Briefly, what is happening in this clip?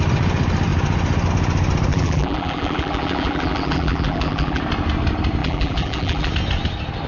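An engine running steadily with a fast, even pulse, amid the machinery of fairground rides.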